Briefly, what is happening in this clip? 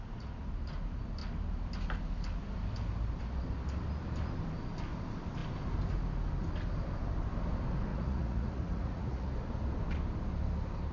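Street ambience.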